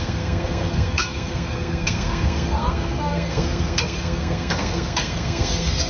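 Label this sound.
griddle frying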